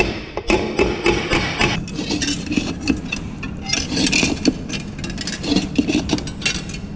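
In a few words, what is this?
metal hammering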